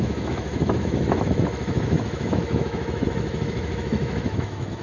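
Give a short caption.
Motorcycle engine running at low road speed, heard from on the bike.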